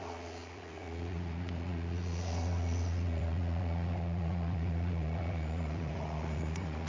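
A motor or engine running steadily nearby with a low droning hum that grows louder about a second in, then holds.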